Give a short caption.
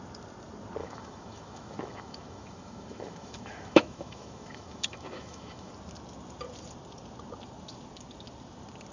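Meat sizzling on a grill pan over a portable gas stove, a steady hiss with scattered light clicks of chopsticks and utensils.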